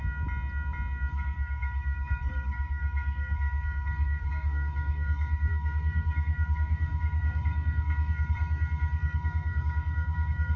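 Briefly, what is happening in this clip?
Railroad crossing bell ringing steadily while a Canadian Pacific diesel locomotive's low engine rumble grows as it approaches.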